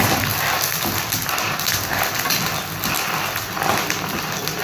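Egg frying in oil in a pan under a roti pressed onto it: a soft, crackling sizzle with scattered small pops.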